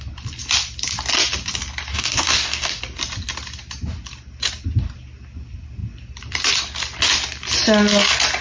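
Plastic wrapper of a small mystery fidget-toy pack crinkling in the hands as it is handled and worked open, in an irregular run of sharp crackles, loudest about half a second in.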